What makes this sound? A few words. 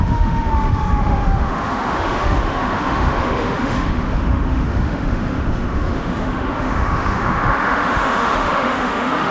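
tram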